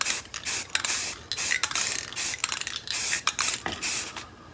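Aerosol can of Rust-Oleum 2X flat grey spray paint hissing in short, irregular bursts.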